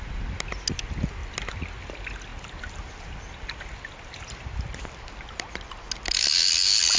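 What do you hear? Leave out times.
Fly reel's click-and-pawl ratchet buzzing in several bursts as line runs on or off the spool while a large trout is played.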